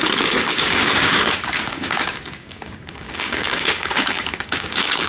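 Plastic packaging crinkling and rustling as a courier mailer is opened and a garment in a clear plastic bag is pulled out, in two spells with a short lull in the middle.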